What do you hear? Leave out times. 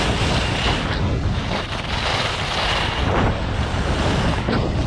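Skis carving turns on groomed, hard-packed snow at speed.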